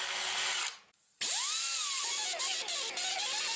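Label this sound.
hacksaw and drill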